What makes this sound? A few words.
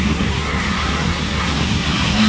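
road traffic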